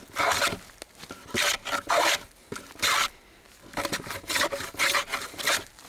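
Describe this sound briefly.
Wooden hand plane shaving along a wooden plank in quick repeated strokes. The strokes come in several runs with short pauses between.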